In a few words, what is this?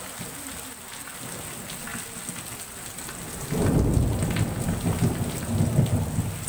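thunderstorm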